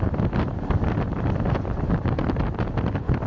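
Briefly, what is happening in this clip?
Wind buffeting the microphone at the open door of a passenger coach, over the steady running noise of the train moving at speed along the track.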